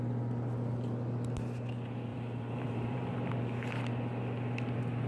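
A steady low mechanical hum runs throughout. A single sharp click comes about one and a half seconds in, and a few faint short ticks and chirps come later.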